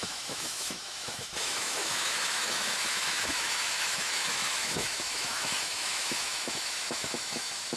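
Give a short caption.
Air hissing out of the open deflate valve of a Lost Horizon foam-filled inflatable sleeping mat as the rolled mat is pressed down to squeeze it flat, with small clicks and rustles of the mat.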